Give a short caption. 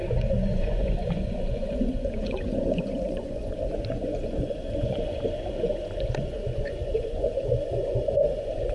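Sea water lapping and sloshing at the surface.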